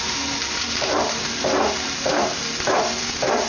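Pork tenderloin searing in a frying pan with a steady sizzle. From about half a second in, a knife slices plantain strips on a wooden cutting board, with short strokes about every half second.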